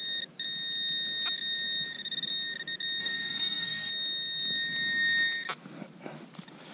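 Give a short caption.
Handheld metal-detecting pinpointer sounding a steady high-pitched beep as it is held over a target in the dug hole.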